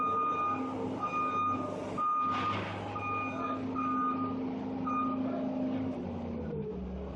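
Skid steer's backup alarm beeping six times, about once a second, over its engine running; the beeping stops about five and a half seconds in.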